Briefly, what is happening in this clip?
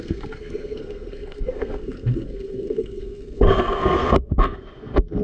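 Underwater sound picked up by a camera in its housing: a steady muffled water hiss with scattered clicks and crackles.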